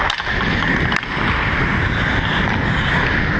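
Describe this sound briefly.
Ice hockey skates carving and scraping on the ice, with frequent sharp clicks and taps of sticks and puck, over a low rumble of movement on a helmet-mounted camera.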